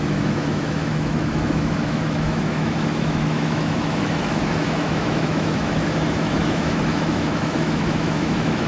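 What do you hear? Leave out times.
John Deere combine harvester running while cutting wheat: a steady engine hum with a constant low tone over the rushing noise of the header and threshing, slowly growing louder as it approaches.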